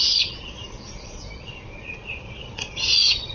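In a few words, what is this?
owl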